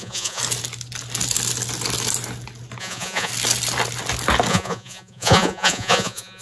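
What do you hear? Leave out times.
Hands untangling beaded costume-jewelry necklaces.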